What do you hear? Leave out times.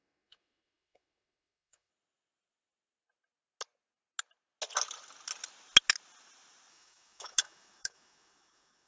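Aluminium soda cans clicking and clinking as they are set one on top of another, in scattered sharp taps with pauses between.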